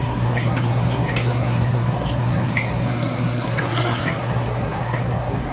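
Reef aquarium's hang-on-back AquaClear 110 filter running: water spilling back into the tank with faint scattered drips, over a steady low pump hum.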